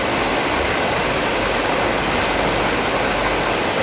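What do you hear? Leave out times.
Steady rain falling on trees and foliage, a continuous even hiss with faint scattered drop ticks.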